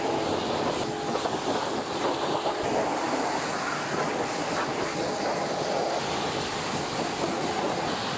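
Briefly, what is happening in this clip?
Pressure washer spraying a jet of water, a loud steady hiss with a faint hum underneath.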